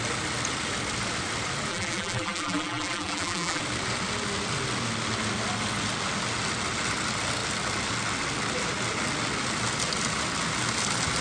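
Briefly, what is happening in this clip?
Lego Power Functions motors whirring as they drive a Lego rotary dumper and its conveyor, with the hissing clatter of loose round Lego plates.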